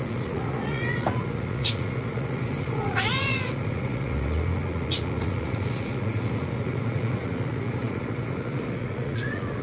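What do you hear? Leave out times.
Domestic cat meowing.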